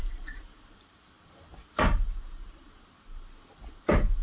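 Three sharp knocks, evenly spaced about two seconds apart, each dying away quickly in a small room.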